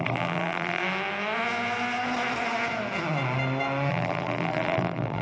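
Rally car engine revving hard through a corner, its pitch dropping off and climbing back up twice.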